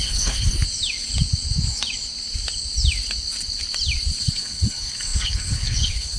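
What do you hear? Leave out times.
Insects trilling steadily in a high, pulsing chorus, with short falling chirps now and then. Irregular low thumps and rumble sit underneath.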